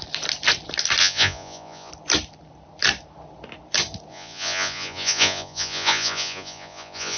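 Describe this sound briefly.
Hands squeezing, folding and stretching a lump of glossy slime: wet crackling and sharp pops as trapped air bursts. Stretches of rapid crackling alternate with single louder pops.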